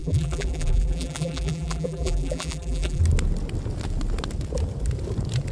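Ambience track of a crackling fire: irregular sharp pops and crackles over a low steady rumble.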